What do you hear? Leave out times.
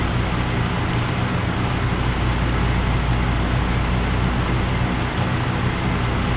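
Steady low hum and hiss of room tone, with a few faint clicks scattered through it.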